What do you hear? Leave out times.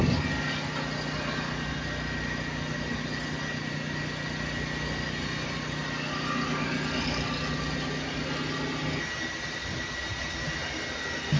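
Steady machine hum with a low drone and a faint high whine.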